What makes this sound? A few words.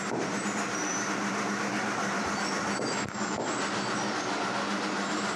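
machine hum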